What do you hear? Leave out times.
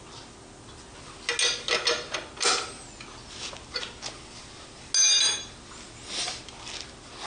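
Metal clanks and clinks from working a steel milling-machine vise and hand tools.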